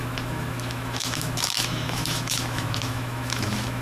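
Trading cards and crinkly plastic being handled: a handful of short crinkles and clicks around the middle, over a steady low hum.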